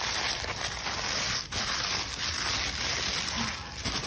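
Tissue paper rustling and crinkling as hands unfold it, with a brief lull less than halfway through.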